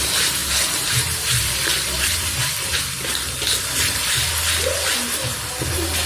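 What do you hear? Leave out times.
Ground chili and garlic spice paste with lemongrass frying in oil in a metal wok, sizzling steadily while a metal spatula stirs it, scraping and clicking against the pan.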